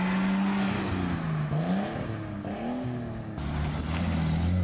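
Nissan R32 Skyline's RB straight-six running through a newly fitted aftermarket exhaust as the car drives by. The engine note holds steady, dips and climbs again twice as the car speeds up and eases off, then settles into a lower steady drone after about three and a half seconds.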